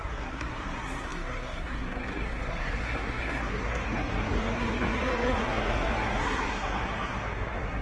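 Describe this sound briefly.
Continuous rumble of a vehicle travelling over a rough, potholed gravel road, with heavy low wind buffeting on the microphone.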